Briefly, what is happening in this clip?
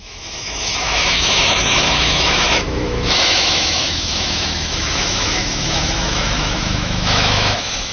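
Aluminium engine side cover of a Yamaha RX100 being sanded by hand with abrasive paper.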